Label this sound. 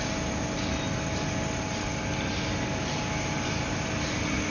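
folding machine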